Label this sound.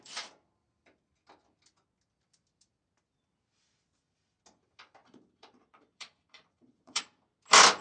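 power tool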